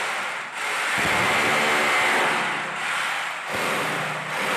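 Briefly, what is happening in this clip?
Corded electric drill boring holes into a wall for bracket plugs.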